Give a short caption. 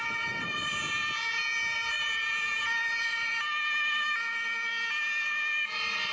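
Several German two-tone emergency-vehicle sirens (Martinshorn) from fire and rescue vehicles sound at once, each stepping between a high and a low note, out of step with one another.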